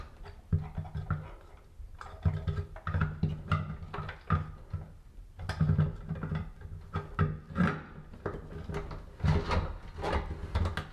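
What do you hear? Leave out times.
Plastic ceiling rose cover being twisted back onto its base by hand: a run of small irregular clicks, taps and scrapes of plastic on plastic as it is worked into place, a fitting that needs a knack to go back on.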